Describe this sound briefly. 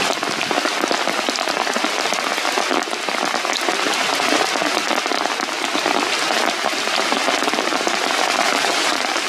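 Steady rain falling on the leaves of a forest canopy, a dense patter of many individual drops over an even hiss.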